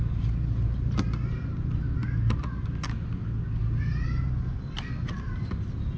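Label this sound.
plastic lid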